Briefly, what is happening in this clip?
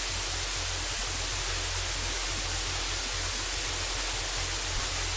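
Steady loud hiss of static with a low hum underneath.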